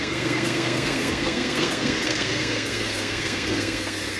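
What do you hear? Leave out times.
BMW F850GS motorcycle's parallel-twin engine running at low, fairly steady revs while the bike is ridden, the note rising and falling slightly.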